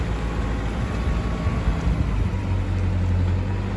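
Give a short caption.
Toyota Prado four-wheel drive driving slowly over a rocky track.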